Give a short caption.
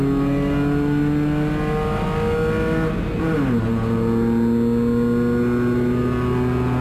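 Citroën C1 race car's engine pulling hard through the gears. The revs climb steadily.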